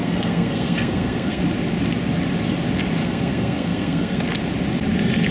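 Outdoor street ambience: a steady low rumble with a few faint clicks.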